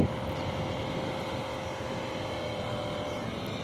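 KTM 890 Duke R's 889 cc parallel-twin engine running at a steady cruise, heard with the rush of wind on a helmet-mounted microphone.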